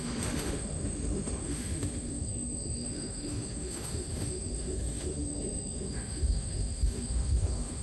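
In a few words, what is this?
insects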